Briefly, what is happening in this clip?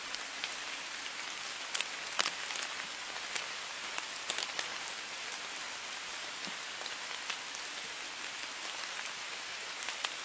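Light rain (drizzle) falling steadily on a wet surface, an even patter with sharper single drops ticking now and then.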